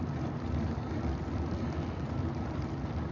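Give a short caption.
Steady rumble of wind and road noise from riding a bicycle.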